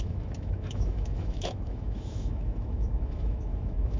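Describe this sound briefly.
Car driving slowly, a steady low road-and-engine rumble heard from inside the cabin.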